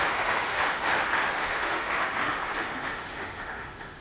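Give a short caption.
Congregation applauding.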